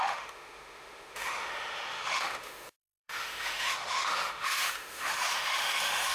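WLToys A959 electric RC buggy driving on asphalt: its motor and gear whir swells loudest as it passes close by right at the start, then comes back after a short break about two and a half seconds in as whirring and clicking from the drivetrain and tyres.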